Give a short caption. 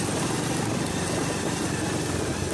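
Motorcycle engine running under a steady rush of wind and road noise while riding over a rough dirt and gravel road.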